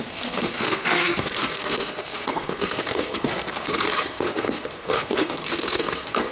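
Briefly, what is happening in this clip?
Cat gnawing on the edge of a cardboard box, heard close up.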